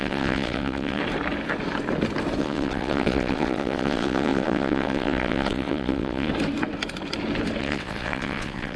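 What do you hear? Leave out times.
Mountain bike rolling down a rough dirt singletrack: steady rolling noise from the tyres and riding, with frequent clicks and rattles from the bike going over the bumps.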